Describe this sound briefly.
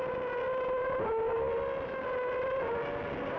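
Formula 1 car engines, the 2.4-litre V8s of 2010, at high revs on the circuit.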